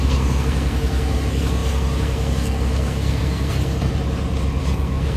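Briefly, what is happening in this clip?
A motor vehicle's engine running steadily: a low, even rumble with a faint hiss above it.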